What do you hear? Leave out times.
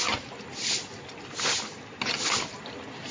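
A steel spoon mixing chunks of raw mutton with yogurt and ginger-garlic paste in a plastic bowl.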